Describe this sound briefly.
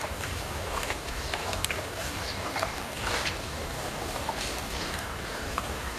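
Gentle running water: a steady trickling hiss with many small splashes and drips scattered through it.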